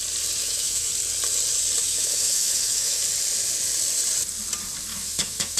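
Soaked basmati rice sizzling in hot ghee in a stainless steel saucepan as it is stirred with a metal spoon. The loud sizzle eases about two-thirds of the way in, and a few sharp clicks of the spoon against the pan follow.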